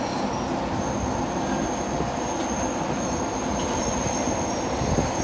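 White Pass & Yukon Route narrow-gauge passenger car running along the track: a steady rumble of wheels on rail, with a thin, high-pitched wheel squeal that sets in about a second in and holds as the train rounds a curve.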